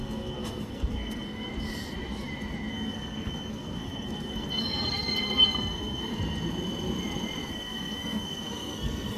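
West Midlands Metro tram rolling past on street track: a steady rumble with a thin high whine that grows stronger about halfway through. There are two sharp knocks near the start.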